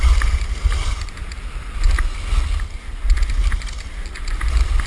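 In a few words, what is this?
skis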